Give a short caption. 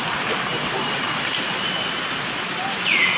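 Outdoor ambience: a steady hiss.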